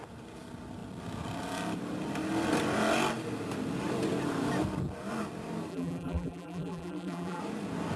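V8 engines of several BriSCA F1 stock cars racing past, revving and easing as they lap. The noise swells over the first couple of seconds as the cars come nearer, and the engine pitch keeps rising and falling.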